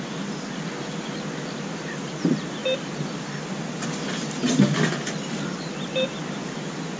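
Carp bite alarm on the rod pod giving two short single bleeps about three seconds apart, over a steady outdoor background hiss, with a brief rustle about four and a half seconds in.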